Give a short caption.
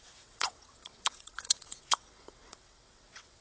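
Chewing gum being chewed close to the microphone.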